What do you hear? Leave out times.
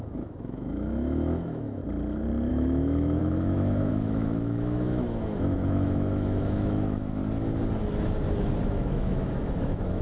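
Yamaha Lander 250's single-cylinder four-stroke engine heard from the rider's seat, pulling up through the gears and easing off again, its pitch climbing and dropping several times.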